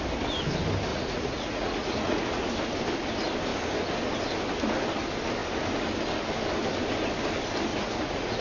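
Steady rushing noise, with a few faint short chirps.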